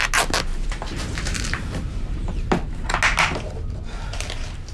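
Rustling and crinkling as cloth and first-aid supplies are handled while a leg wound is dressed, in a run of short, sharp crackles, strongest about three seconds in.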